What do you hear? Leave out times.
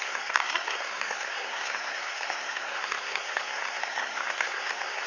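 Steady rain falling on a flowerbed: a dense, even crackle of many small drops striking leaves and petals.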